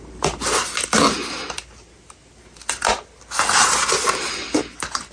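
Cardstock strip being wrapped and pressed around the base of a small paper box: soft paper rustling with a few light taps and clicks scattered through.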